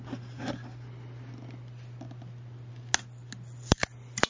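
A thin metal pick scraping and prying at the plastic end cap of a Xiaomi aluminium power bank, over a steady low hum. From about three seconds in come several sharp clicks as the cap's clips pop loose and the cap comes off.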